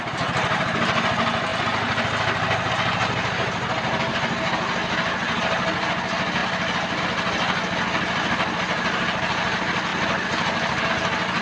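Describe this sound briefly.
Engine-driven home-built circular saw bench running.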